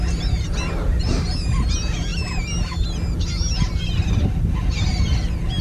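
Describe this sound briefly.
A large flock of seabirds calling constantly, many short overlapping cries, as they feed over a surfacing school of fish. A steady low rush of wind and water lies underneath.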